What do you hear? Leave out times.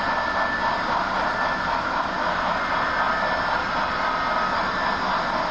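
Model railroad freight cars rolling past close by: a steady rolling noise of metal wheels on the rails, with a thin steady high whine running through it.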